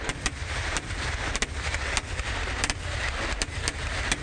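Kerala temple-festival fireworks barrage (vedikkettu): sharp, irregular bangs several times a second over a continuous heavy rumble of blasts.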